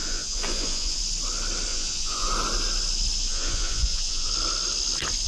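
Steady high-pitched chorus of insects, with a single sharp click about four and a half seconds in.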